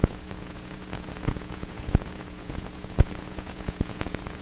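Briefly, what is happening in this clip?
Old film soundtrack noise with no programme sound: a steady hum and hiss.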